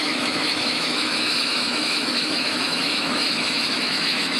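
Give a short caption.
Boeing 777 freighter's GE90 turbofan engine starting up.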